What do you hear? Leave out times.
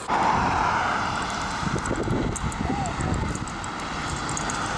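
Steady noise of road traffic passing on a main road.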